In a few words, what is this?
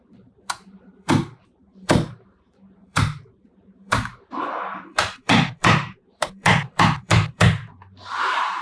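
magnetic balls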